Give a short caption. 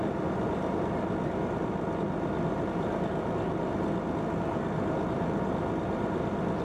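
Fire engine's diesel engine running at a steady idle.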